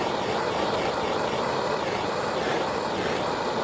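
Handheld heat tool running with a steady rushing noise while it heats a solder-seal butt connector to melt the solder and shrink the sleeve onto the wires.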